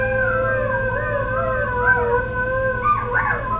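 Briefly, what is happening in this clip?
Greyhounds rooing.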